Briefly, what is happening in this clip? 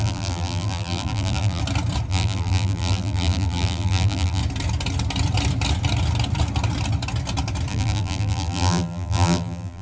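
Street race car engine running loud and steady.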